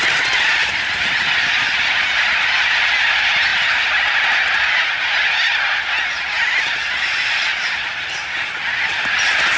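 A huge flock of little corellas calling all at once, a steady, dense din of overlapping cockatoo calls that swells a little near the end.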